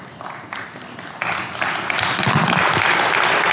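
Audience applause, faint at first and building to steady clapping from about a second in.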